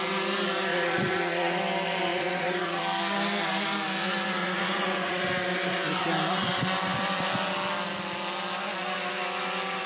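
DJI Phantom 3 quadcopter flying overhead, its propellers giving a steady buzz made of several tones at once. A couple of brief bumps, one sharper about six and a half seconds in.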